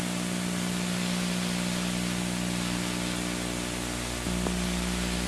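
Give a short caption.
Loud, steady electrical hum with many evenly spaced pitches under a constant hiss, the kind of noise carried on an old videotape's sound track.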